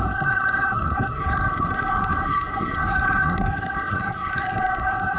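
Emergency vehicle sirens sounding, their pitch stepping back and forth between two tones, over a low rumbling noise.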